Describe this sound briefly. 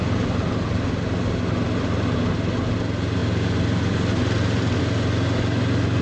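Honda CB500X motorcycle's parallel-twin engine running at a steady pace while being ridden, over a steady hiss of wind and road noise.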